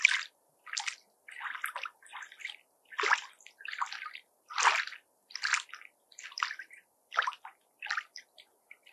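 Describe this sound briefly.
Small lake waves lapping against the shore as a run of short, irregular splashes.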